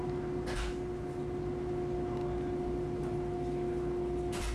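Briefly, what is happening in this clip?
Inside a moving Long Island Rail Road electric commuter train.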